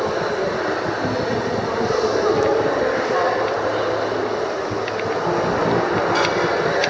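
Steady background noise of a large hotel lobby, with faint distant voices, and a few light clicks near the end.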